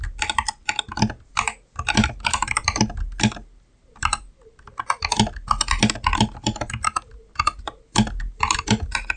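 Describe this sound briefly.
Typing on a Lofree 1% transparent 68-key mechanical keyboard.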